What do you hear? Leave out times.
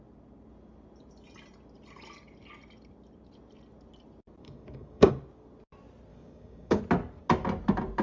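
Eggs and clear plastic fridge containers being handled: irregular light clicks and taps as eggs are set into a plastic egg holder and the bins are put in place.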